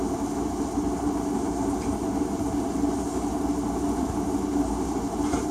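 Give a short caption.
A steady, unchanging low hum with hiss, machine-like.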